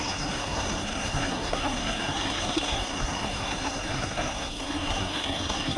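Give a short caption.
Night insects trilling over a constant hiss.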